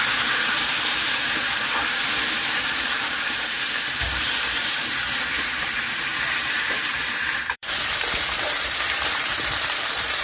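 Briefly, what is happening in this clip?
Food sizzling as it fries in a hot pan, a steady hiss.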